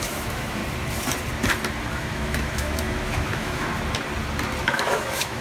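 A plastic pattern-drafting curve ruler being handled on pattern paper: a few faint scattered taps and paper rustles over a steady low background hum.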